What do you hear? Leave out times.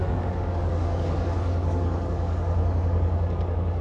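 Steady running drone of a railcar.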